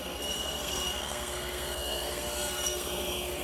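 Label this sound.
table saw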